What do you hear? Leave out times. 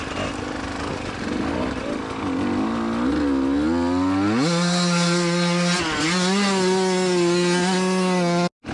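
Enduro dirt bike engine revving hard, its pitch climbing and dropping again and again as it accelerates and shifts.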